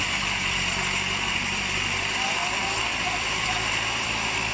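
Off-road 4×4 jeep's engine running at a steady speed, a constant low hum with a rushing noise over it.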